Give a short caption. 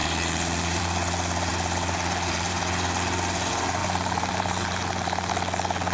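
Robinson R22 helicopter's four-cylinder Lycoming piston engine and two-blade main rotor running on the ground.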